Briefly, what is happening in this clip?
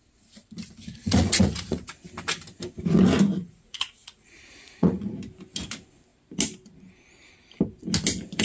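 Irregular clicks and clatter of a steel tape measure and a length of rubber heater hose being handled on a plastic truck bed.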